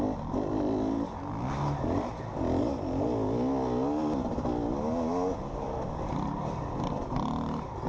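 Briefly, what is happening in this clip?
Dirt bike engine under hard riding, its pitch rising and falling over and over as the throttle opens and closes and the gears change.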